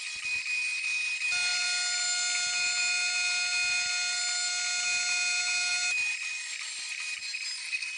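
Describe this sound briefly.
CNC router spindle running at high speed, its cutter milling an HDPE plastic sheet: a steady high whine over a hiss of cutting.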